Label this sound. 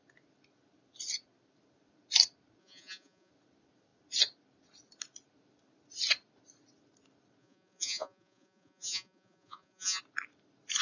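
slime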